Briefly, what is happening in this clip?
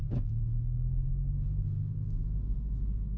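Hyundai i20 N's turbocharged 1.6-litre four-cylinder heard from inside the cabin, pulling through the gears: its note climbs, drops back at each shift and climbs again, over a steady low rumble of road noise.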